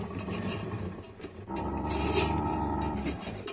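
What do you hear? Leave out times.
Dog growling low over the food bucket in two long growls.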